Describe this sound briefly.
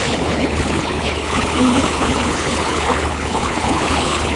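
Small waves of a calm sea washing and lapping, an even rushing noise with a steady low hum underneath.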